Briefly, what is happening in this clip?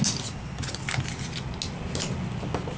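Hands pressing sticky notes down onto a paper stencil and card on a cardboard-covered craft table.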